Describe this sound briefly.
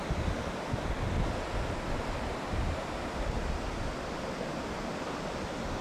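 Steady rushing of river water.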